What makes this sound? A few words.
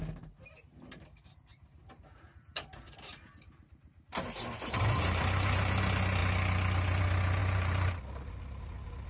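backhoe loader engine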